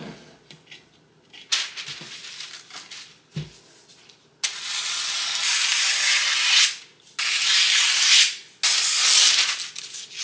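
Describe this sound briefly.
Parchment paper being pulled off its roll and cut with scissors.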